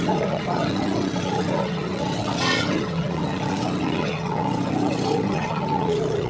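Small engine of a rail-cutting machine running steadily, its cutting disc set on the rail, with one brief harsher burst a little before the middle.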